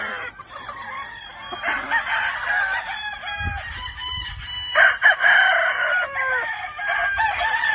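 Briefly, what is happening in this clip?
A flock of gamefowl chickens calling over one another: clucking from pullets and hens, with roosters crowing, in a busy overlapping chorus.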